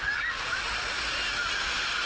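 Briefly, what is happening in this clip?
Small waves washing onto the shore with the scattered distant voices and shouts of a crowded beach.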